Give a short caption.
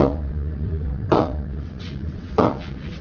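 Leather cricket ball bounced repeatedly on the face of a Kashmir willow cricket bat.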